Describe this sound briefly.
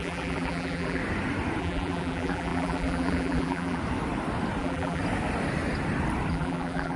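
Road traffic passing on a street.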